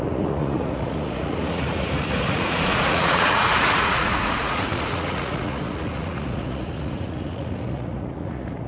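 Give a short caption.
Small RC truck with a Hobbywing 2435 4500 KV brushless motor on a 3S battery running flat out on asphalt: motor whine and tyre noise.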